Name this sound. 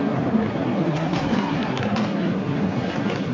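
crowd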